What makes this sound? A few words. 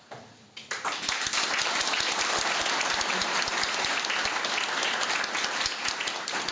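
audience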